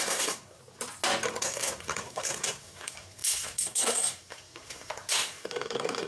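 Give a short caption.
Workshop sounds from stripping a ZF 16S 151 truck gearbox.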